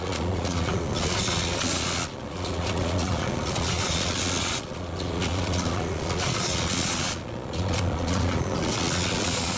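Rotary premade-pouch packing machine with a volumetric cup filler running, its indexing cycle repeating about every two and a half seconds over a low motor hum. Each cycle ends in a burst of air hissing that cuts off sharply.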